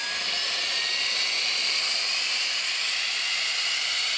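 Jet Joe Jr model gas turbine running on the Stryker RC jet, a loud steady hiss and high-pitched whine that slowly rises in pitch as it spools up.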